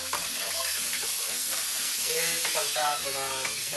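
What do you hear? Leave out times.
Food frying in a hot pan, a steady sizzle.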